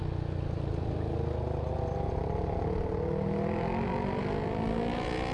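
Motorcycle engine under way, pulling harder so its pitch climbs steadily through the second half, with heavy wind rush on the microphone.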